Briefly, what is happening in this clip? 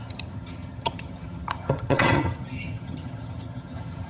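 Scissors snipping through fabric at the edge of a lampshade, trimming the fabric overlap: a few sharp blade clicks.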